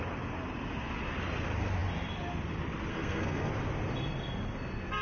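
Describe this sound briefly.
Street traffic with a bus passing close by: its engine and tyre noise swell and fade.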